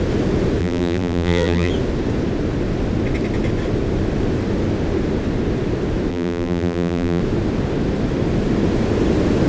Luttons, UK - Humpback tree ...
Branches rubbing and creaking in a gale ... lavalier mics in a parabolic ...
Malton, UK, 29 January 2016, ~09:00